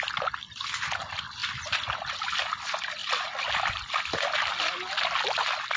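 Footsteps splashing through shallow water and wet grass: a steady run of small, irregular splashes.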